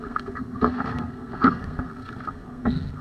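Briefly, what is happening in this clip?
Ocean ski (surfski) paddled through choppy sea: water rushing along the hull, with frequent irregular sharp slaps and splashes of the hull and paddle blades on the chop.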